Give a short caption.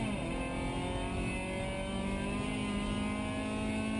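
Mazda Miata race car engine heard from inside the cockpit under hard acceleration. The revs climb steadily.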